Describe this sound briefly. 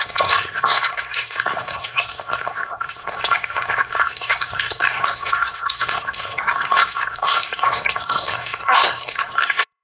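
Malabar spinach boiling in water in an aluminium wok over a wood fire.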